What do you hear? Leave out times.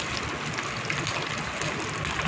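Battered chicken pakora pieces deep-frying in oil in a pan.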